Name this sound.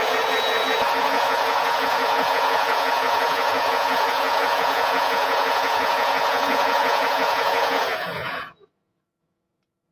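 coil winder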